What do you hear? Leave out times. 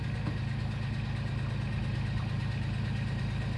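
Boat engine running with a steady low hum, heard from aboard.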